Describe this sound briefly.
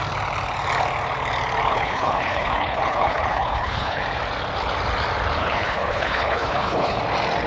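Propeller-driven aircraft making low passes, one after another.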